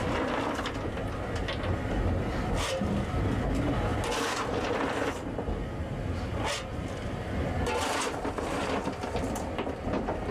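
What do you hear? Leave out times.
Irregular scraping and clatter of a steel coal shovel on coal and on the steel footplate as a CGR 6th Class steam locomotive's firebox is fired, over a steady low rumble.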